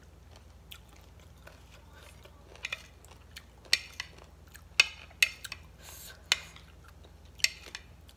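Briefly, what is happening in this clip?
Close-up chewing of crisp shredded mango salad.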